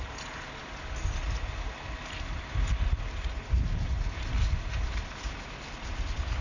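Low, uneven rumble of wind buffeting the microphone over a fire engine running, with a faint steady hum.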